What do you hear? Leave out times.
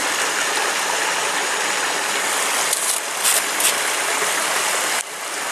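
Knife chopping on a wooden cutting board.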